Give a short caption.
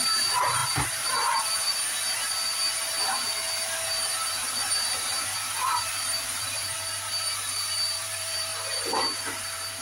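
Stick vacuum cleaner running with a steady high whine, with several knocks and bumps as it is moved about.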